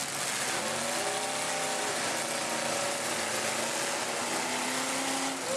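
Demolition derby cars' engines revving hard at full throttle, their pitch rising and falling over a steady loud din.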